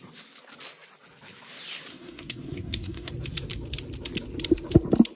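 Footsteps on dry leaf litter, then from about two seconds in a run of quick, irregular clicks and rustles as a hammock's tree strap is pulled and adjusted at the tree.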